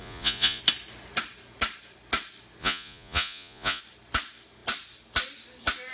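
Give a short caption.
Hand hammer striking a fuller held in hot horseshoe steel on the anvil, driving the crease for the nail holes.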